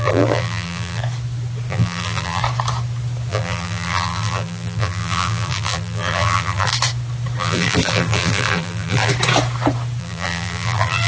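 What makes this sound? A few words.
cat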